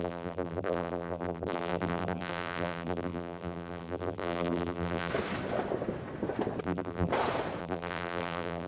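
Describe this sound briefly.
Distant fireworks going off in a steady barrage.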